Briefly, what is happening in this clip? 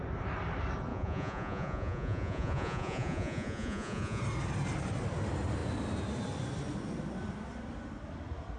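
Twin-engine jet airliner passing low overhead on landing approach. The engine noise builds to a peak mid-way, with whining tones sliding down in pitch as it passes.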